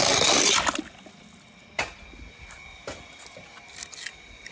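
A toy car splashing into water: one short splash lasting about a second, followed by a few faint clicks and drips.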